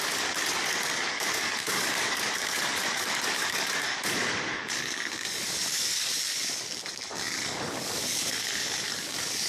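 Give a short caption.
A batteria, a chain of firecrackers strung on poles, going off.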